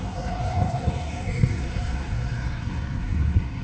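Electric motor and propeller of a Dynam Hawksky V2 RC glider flying under power high overhead: a thin, distant whine whose pitch creeps slightly upward about a second in, over a low rumble.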